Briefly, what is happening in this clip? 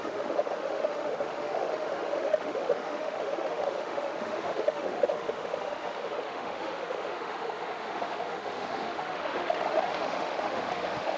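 Shallow rocky stream running steadily over stones, a continuous babbling rush of water.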